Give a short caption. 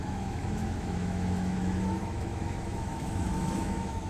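Auto-rickshaw (tuk-tuk) engine running while riding through town, heard from inside the open passenger cabin with road and traffic noise.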